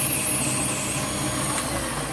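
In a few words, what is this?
lathe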